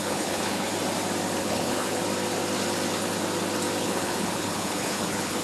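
Aquarium water pump running, with water flowing steadily from the tank's pipe: a constant watery hiss over a steady low hum.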